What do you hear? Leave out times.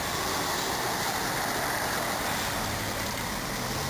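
Steady street traffic noise.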